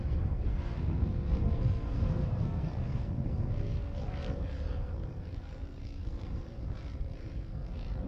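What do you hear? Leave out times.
Motor and propeller of a radio-controlled Seagull Junkers Ju 87 Stuka scale model in flight, running at a steady pitch.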